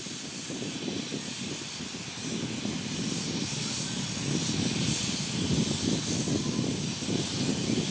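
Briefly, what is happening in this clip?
A 15-inch gauge steam locomotive getting under way with its cylinder drain cocks open: a steady loud hiss of steam over uneven exhaust beats.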